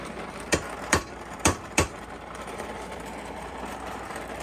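Steady hiss of a gas torch heating a Mauser military bolt handle clamped in a steel vise. Four sharp knocks come in the first two seconds as the hot handle is worked forward.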